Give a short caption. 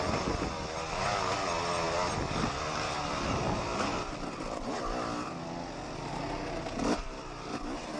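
Yamaha YZ250 two-stroke dirt bike engine ridden hard on a trail, its pitch rising and falling continuously with the throttle, heard close up from the rider's camera.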